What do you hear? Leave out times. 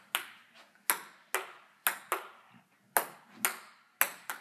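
Table tennis rally.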